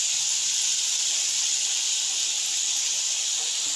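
Small shrimp frying in hot mustard oil in a kadhai, a steady high hiss of sizzling at an even level.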